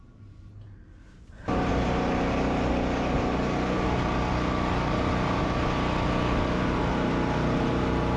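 Engine running steadily at a constant speed, coming in abruptly about two seconds in.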